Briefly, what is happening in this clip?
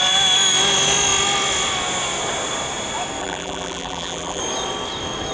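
Microheli S300C micro RC helicopter with a three-blade main rotor, driven by a 4200 kV 2627 brushless motor, hovering and manoeuvring with a steady high-pitched whine at about 75% head speed.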